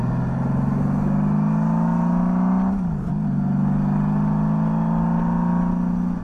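1999 Honda Valkyrie F6C's 1500cc flat-six engine accelerating, its pitch climbing steadily through a gear. It drops at an upshift about two and a half seconds in, then climbs again through the next gear, with another dip at a shift near the end.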